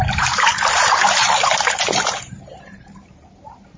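Water splashing and trickling as a hand in a fabric shark puppet paddles through shallow water, starting with a low bump and stopping about two seconds in.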